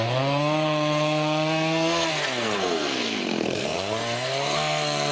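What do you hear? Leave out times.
Stihl chainsaw cross-cutting a thick tree trunk at full throttle. Its pitch dips briefly several times as the chain bogs down in the wood.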